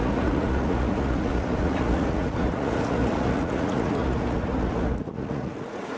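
Wind buffeting the microphone over the steady drone of a harbour cruise boat's engine under way. The low wind rumble eases off about five seconds in.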